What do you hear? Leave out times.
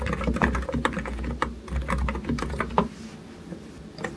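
Typing on a computer keyboard.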